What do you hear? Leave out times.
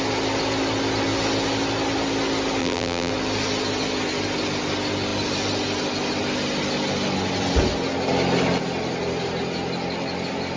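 Small motor-driven model thresher running with a steady whine.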